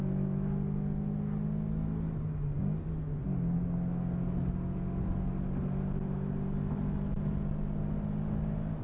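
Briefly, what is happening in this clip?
Toyota 86's 2.0-litre flat-four engine and exhaust, fitted with an aftermarket DC Sports overpipe, heard from inside the cabin while driving. The engine note climbs steadily in pitch over several long stretches, breaking off and dropping back a few times. The owner finds it sounds about the same as with the stock pipe.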